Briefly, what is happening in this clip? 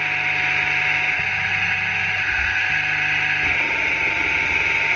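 Maktek Tytan 500 lathe, converted to CNC, turning EN AW 2007 aluminium with coolant spraying.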